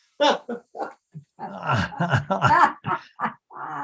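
Laughter: a string of short, choppy bursts of laughing after a joke about killing a carp.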